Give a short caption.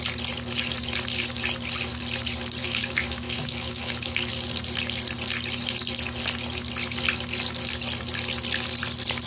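Tap water running in a thin stream and splashing on a cat's muzzle as it drinks from the flow, with a steady low hum underneath.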